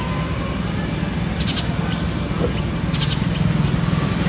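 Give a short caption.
Rural outdoor ambience.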